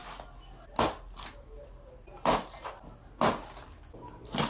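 White plastic packing straps snapping loose from a cardboard box: four sharp snaps, roughly a second apart.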